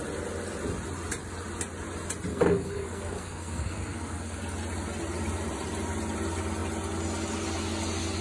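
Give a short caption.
CNC lathe turning a metal workpiece under a coolant jet: steady machining noise of the spindle and cutting tool.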